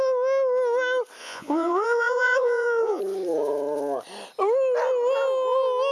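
Dog howling along in long, drawn-out, wavering notes that break off twice. Between them, a lower voice slides downward for about a second.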